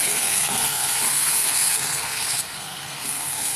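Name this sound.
frying pan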